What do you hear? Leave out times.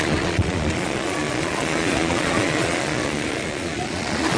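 Sea waves breaking and washing up a shallow beach: a steady rush of surf that swells and eases.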